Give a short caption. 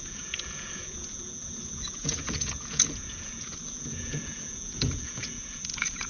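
Scattered clicks, rattles and knocks of a just-landed largemouth bass and tackle being handled in a kayak.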